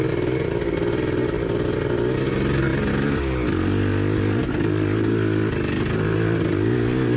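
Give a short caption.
Yamaha IT400 two-stroke enduro dirt bike engine running continuously as the bike is ridden along a trail.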